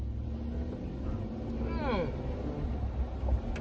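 Steady low rumble of an SUV's engine and road noise heard inside the cabin while driving, with a faint, brief vocal sound about halfway through.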